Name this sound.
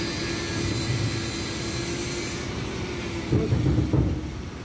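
engine room machinery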